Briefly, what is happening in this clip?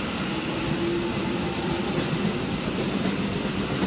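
ITX-Cheongchun electric train running in over the points.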